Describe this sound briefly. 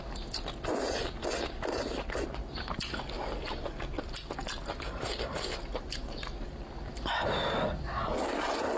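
A person slurping rice noodles and broth from a bowl in several loud pulls.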